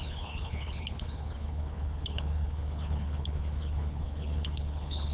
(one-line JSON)
{"title": "Friedhof Columbiadamm, Berlin, Deutschland - cemetery, spring ambience, water bassin, drops", "date": "2019-04-19 09:15:00", "description": "water bassin, dripping tap, cemetery Friedhof Columbiadamm, spring ambience\n(Sony PCM D50, Primo EM172)", "latitude": "52.48", "longitude": "13.41", "altitude": "50", "timezone": "Europe/Berlin"}